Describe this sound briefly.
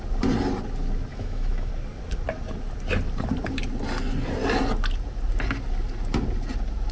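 Metal spoon stirring a thick wheat-and-bean soup in a large metal pot: irregular scrapes and clinks of the spoon against the pot.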